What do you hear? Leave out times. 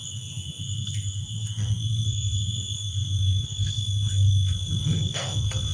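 Shih tzu eating rice from its bowl: scattered small clicks of chewing and of the dish, heard faintly over a steady high-pitched whine.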